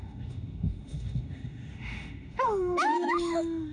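A puppy's whining howl. About two and a half seconds in a loud cry starts high, drops, and holds a steady note for about a second, with a second wavering cry over it.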